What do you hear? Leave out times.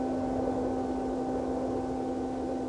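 A singing bowl rings out after a single strike, in one long, slowly fading tone.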